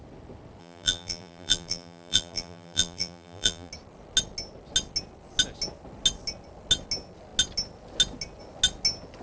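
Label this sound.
crossing bell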